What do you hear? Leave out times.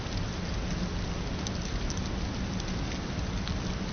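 Steady rain falling: an even hiss flecked with scattered sharp drop ticks.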